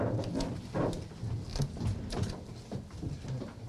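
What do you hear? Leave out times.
Courtroom room sound as the judges rise and leave: indistinct murmuring voices and shuffling movement, with scattered knocks and clatters over a steady low hum.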